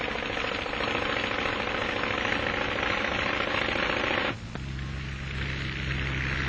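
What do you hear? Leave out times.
Fleetwings Sea Bird amphibian's Jacobs radial engine and propeller running with a steady drone.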